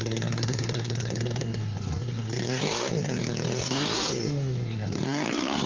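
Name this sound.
motorcycle engine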